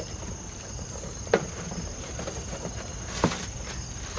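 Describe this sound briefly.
Plastic bag rustling and crinkling as a parcel is unwrapped by hand, with small clicks and taps from handling a box.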